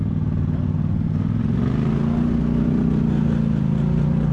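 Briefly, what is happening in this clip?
Polaris Sportsman 850 ATV engine running under throttle.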